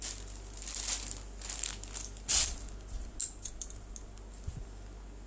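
Cloth rustling as cotton dress fabric and a dupatta are handled and swapped, with a loud rustling thump about two seconds in and a sharp tap a second later. A steady low hum runs underneath.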